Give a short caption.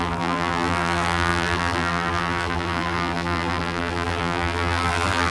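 Steady city street traffic noise: cars and buses, trolleybuses among them, driving past, with a low engine hum beneath.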